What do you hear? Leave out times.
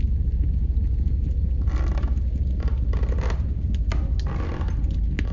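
A steady deep rumble.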